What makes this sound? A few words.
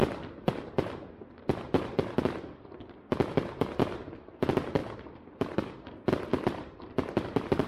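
fireworks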